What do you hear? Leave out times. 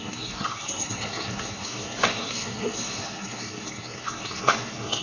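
Bullocks feeding on dry straw.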